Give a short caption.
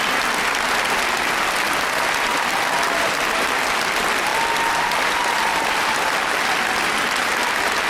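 A large theatre audience and the cast on stage applauding, a long, steady ovation of many hands clapping that eases only slightly.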